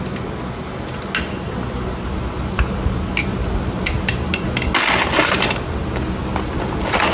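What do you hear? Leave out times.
Metal parts of a dismantled single-cylinder motorcycle engine clinking and knocking as they are handled and set down, with a few sharp clinks standing out.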